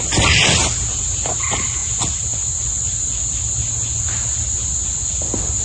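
Insects droning steadily at a high pitch, with one brief rushing noise about half a second in.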